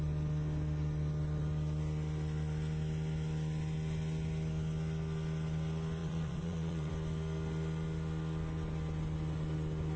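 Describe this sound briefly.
Speedboat engine running steadily under way, one constant drone that holds the same pitch and level throughout.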